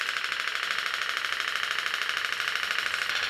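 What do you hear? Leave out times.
Candle-fired pop-pop engine of a toy steam locomotive running.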